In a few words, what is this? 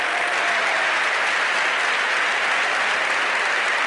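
crowd applause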